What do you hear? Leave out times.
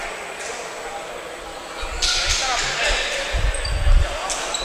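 A basketball bouncing on a hardwood court in a large, echoing gym.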